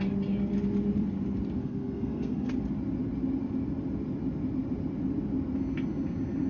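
Steady low rumble and hum inside the cabin of a Boeing 737 MAX 8 as its CFM LEAP-1B engines run at taxi power.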